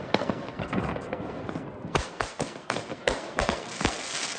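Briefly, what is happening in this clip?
Fireworks going off: a few scattered bangs.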